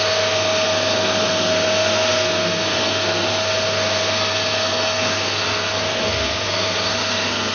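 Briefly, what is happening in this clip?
Vacuum cleaner running steadily, a constant whine over rushing air, its hose sucking at a bathroom floor drain.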